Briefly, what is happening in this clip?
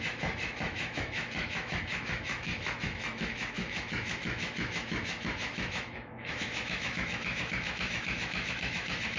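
Electric flopping fish cat toy running on a tile floor: its motor whirs and its tail flaps and slaps in a rapid, regular rhythm.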